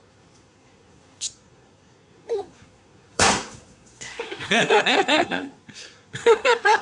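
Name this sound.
balloon pop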